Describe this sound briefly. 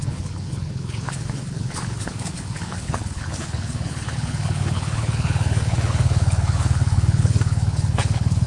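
Dry fallen leaves crunching and crackling in scattered sharp clicks under walking macaques, over a steady low rumble.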